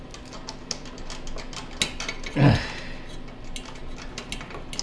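Needle-nose pliers and a carburetor's throttle-linkage rod clicking and scraping, many small metal ticks and taps as the linkage is worked loose. A short low grunt-like voice sound comes about halfway through.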